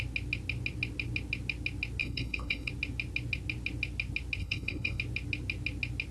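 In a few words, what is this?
watch movement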